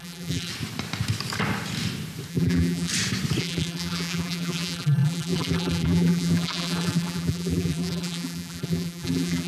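Irregular soft knocks, creaks and rustles from a seated audience shifting on wooden chairs in a quiet room, with a few sharper thumps.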